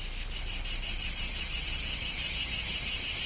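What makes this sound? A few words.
cicada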